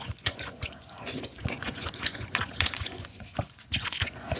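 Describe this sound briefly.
Close-up eating sounds: slurping and sipping water-soaked rice from a wooden bowl, with wet chewing and mouth clicks.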